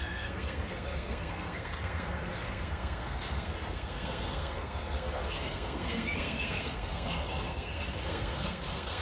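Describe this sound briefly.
Freight train's covered hopper cars rolling past with a steady low rumble of wheels on rail. Scattered clicks come over the rail joints, and short high wheel squeals sound several times.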